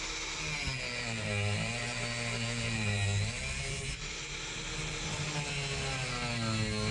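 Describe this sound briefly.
Cordless Makita angle grinder grinding the flange off an old through-hull fitting in a fibreglass boat hull: a steady, loud grinding hiss, with the motor's pitch sagging and recovering several times as it is pressed into the work.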